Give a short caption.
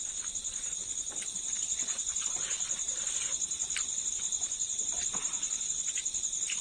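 Insects chirring steadily at a high pitch.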